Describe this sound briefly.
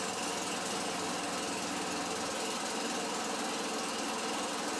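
Snow thrower's small gasoline engine running steadily at a fast idle, just started after priming on its first run since last year.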